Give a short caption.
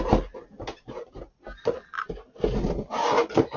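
Cardboard box and plastic packaging being handled while unpacking a model kit: bagged plastic parts sprues crinkling, scraping and knocking against the cardboard, with irregular clicks and taps.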